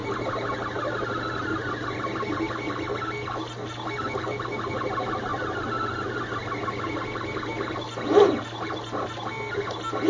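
3D printer's stepper motors whining in quick changing pitches as the print head makes short moves laying down a ring-shaped bush, over a steady low hum. Twice near the end a louder sweep in pitch as the head makes a longer, faster move.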